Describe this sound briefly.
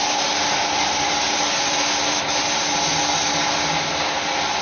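Air-powered paint-shop equipment running steadily: a continuous hiss with several steady humming tones underneath.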